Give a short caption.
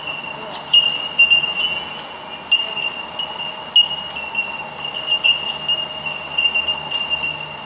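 A colony of bell miners (bellbirds) calling: many high, single-pitched 'tink' notes repeating and overlapping into a continuous chime-like ringing.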